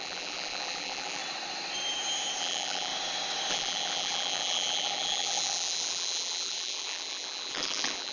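Sandwich panel roll forming machine running, steel sheet feeding through its roller stations with a steady mechanical hum and a high steady tone. About seven and a half seconds in, a short burst of loud metallic clattering knocks, followed by scattered clicks.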